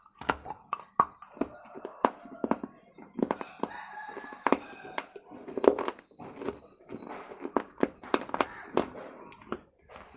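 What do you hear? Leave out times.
Wet chewing and lip-smacking close to a clip-on microphone, as quick, irregular clicks and smacks throughout.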